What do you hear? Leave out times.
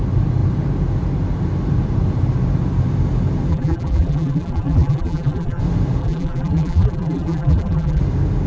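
Steady low rumble of a car at motorway speed on a wet road, heard inside the cabin: tyre and road noise with the engine underneath.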